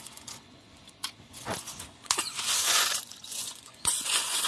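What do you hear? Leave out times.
Hands rummaging through a tub heaped with small live clams, the shells clattering and grating against each other in irregular bursts as the empty ones are picked out.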